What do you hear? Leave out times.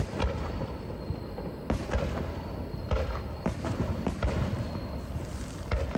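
Starmine fireworks barrage: a couple of separate bangs.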